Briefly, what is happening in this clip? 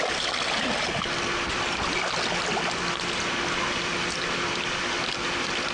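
Pool water splashing and lapping as a swimmer moves through it, over a steady hiss.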